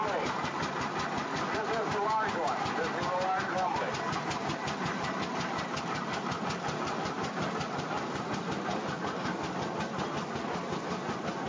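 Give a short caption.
Large early gasoline prairie tractor engine running, its firing strokes heard as an even, rapid beat as the steel-wheeled tractors pass.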